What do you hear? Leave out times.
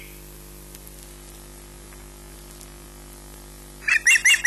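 Ospreys calling.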